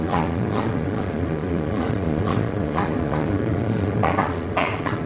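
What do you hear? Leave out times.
Kitchen work at the counter and sink.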